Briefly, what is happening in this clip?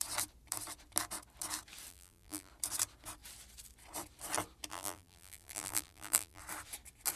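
Quill pen scratching as it writes.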